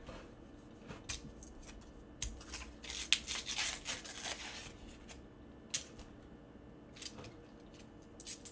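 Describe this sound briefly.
Half-dollar coins and a coin roll being handled on a table.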